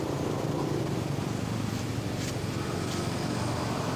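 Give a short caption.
A steady low motor hum, like an engine running.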